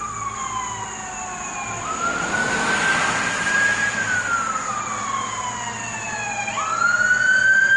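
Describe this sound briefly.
Fire truck warning devices.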